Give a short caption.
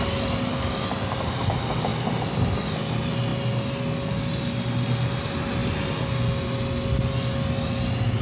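Walkera V450D03 electric RC helicopter spooling up.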